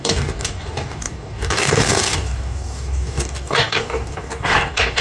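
Tarot deck being shuffled by hand: scattered light clicks and snaps of card edges, with one louder rustling burst about one and a half seconds in.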